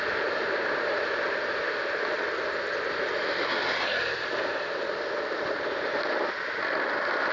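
Longboard wheels rolling over asphalt, a steady rough hiss. A motorcycle passes close by about three and a half seconds in, the loudest moment, swelling and then fading.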